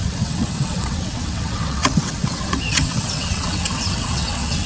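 Steady low outdoor rumble with no birdsong, broken by a few sharp clicks about two and three seconds in.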